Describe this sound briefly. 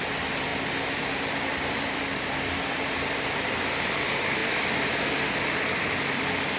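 Pressure washer running steadily: an engine's even hum under the hiss of water jets from a rotary surface cleaner spraying a concrete floor.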